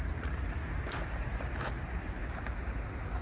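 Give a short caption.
Outdoor town background noise: a steady low rumble of road traffic, with a few short, sharp clicks scattered through it.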